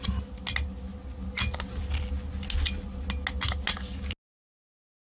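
Irregular small metallic clicks and ticks of a screwdriver turning long screws against the metal case of a Denso starter solenoid, over a low steady hum. The sound cuts to dead silence about four seconds in.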